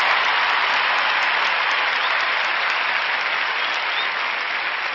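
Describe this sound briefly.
Stadium crowd applauding, slowly fading.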